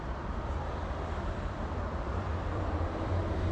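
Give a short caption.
Steady city street noise: road traffic running past, with a deep, constant low rumble.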